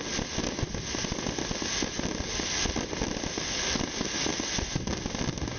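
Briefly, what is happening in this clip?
Fireworks display.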